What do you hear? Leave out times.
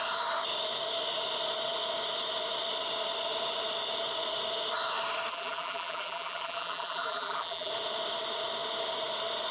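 CPAP blower fan running steadily: a high whine over loud rushing air. The hiss of the air changes colour several times as a 3D-printed dual-intake baffle airbox is held over the intake and moved, but the overall loudness hardly drops, so the baffle does little to quieten the intake noise.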